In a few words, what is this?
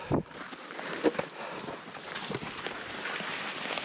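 branches rustling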